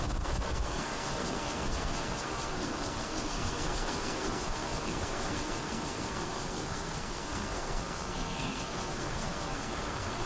Morning on the Balcony - Morning on the Balcony (exit5, Guting Station)
I walked on the balcony and heard the voices of the view below.